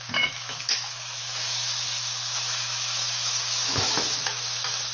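Horumon, cabbage and yakisoba noodles sizzling steadily in a frying pan, with a sharp clack about a second in. Around four seconds in, chopsticks stir and loosen the noodles.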